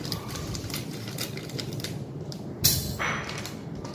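Small plastic LEGO pieces clicking and rattling as they are handled and sorted, with one sharp, louder clack a little under three seconds in.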